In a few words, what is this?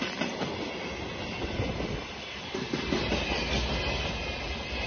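freight train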